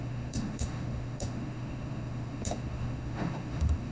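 Four short, sharp computer mouse clicks as chess moves are made on screen, coming irregularly over about two seconds. Under them is a faint, steady room hum.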